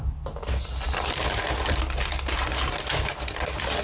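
Clear polythene bag crinkling and rustling in irregular crackles as a plastic model-kit sprue is handled inside it and drawn out.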